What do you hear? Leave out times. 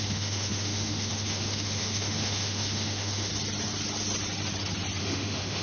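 Automatic soldering machine line with its vibratory parts-feeder bowl running: a steady machine hum with a high hiss over it.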